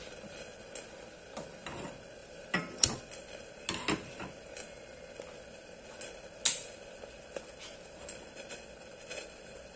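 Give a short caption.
Scattered clicks and knocks of a metal frying pan and utensils being handled on a stove.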